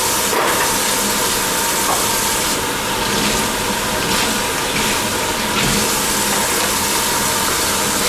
Av. Samuel Martins - Vila Arens II, Jundiaí - SP, 13202-251, Brasil - Dish washing at home
Dish washing on a sunday afternoon, quietly and alone at home. Water sound, sink sound, plates, silverware being handled and scrubbed, humming of the refrigerator, a little bit of footsteps towards the end. Recorded with Zoom H5 XYH-5 capsules.